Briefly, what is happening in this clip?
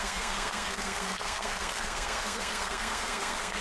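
Steady rain: an even hiss of falling rain with scattered ticks of single drops.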